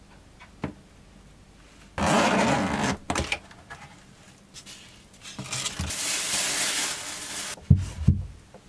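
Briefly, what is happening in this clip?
Parts being handled: a scatter of knocks, clicks and scraping.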